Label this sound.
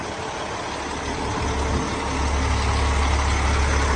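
truck engine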